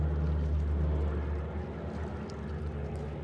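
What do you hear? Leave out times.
Engine and propeller drone of a firefighting water bomber skimming the lake to scoop water.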